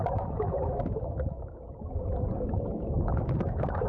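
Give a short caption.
Muffled underwater rushing and gurgling of a fast-flowing river, heard with the microphone submerged.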